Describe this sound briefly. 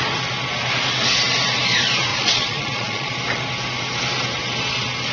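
Steady din of factory machinery in a woodworking plant.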